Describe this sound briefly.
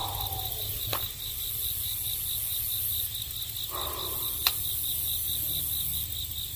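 Insects chirring in summer grass: a steady, rapidly pulsing high chirp.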